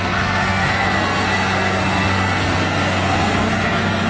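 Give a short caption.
Claas Lexion 670 Terra Trac combine harvester working in the field while threshing soybeans: a steady engine drone mixed with the rushing noise of the threshing and residue-spreading machinery.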